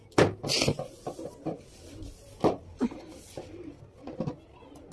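Blue plastic lid of an insulated roti casserole knocking and scraping against its bowl as a toddler handles it: a few sharp clacks, the loudest in the first second and another a little before the middle, with softer rubbing between.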